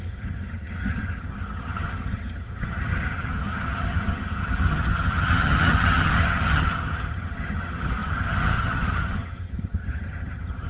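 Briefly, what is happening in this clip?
Snowboard sliding down a steep snow slope, its base and edges hissing and scraping over the snow, with wind buffeting the helmet camera's microphone.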